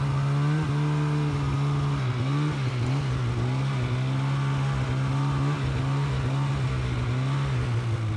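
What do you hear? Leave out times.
Polaris Pro RMK 800 snowmobile's two-stroke twin engine running under throttle, its pitch rising and falling as the rider works the throttle.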